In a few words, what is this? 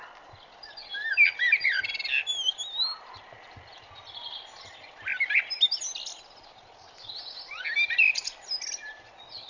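bird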